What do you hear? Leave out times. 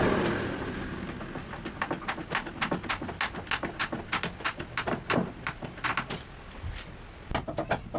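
Screwdriver tip knocking and scraping against plywood: scattered sharp clicks.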